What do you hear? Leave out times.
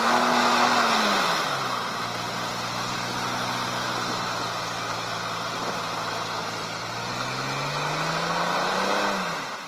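Mercedes-Benz M-Class SUV engine revving hard while its wheels spin in deep mud, the car stuck. The revs climb, hold and fall back in three spells.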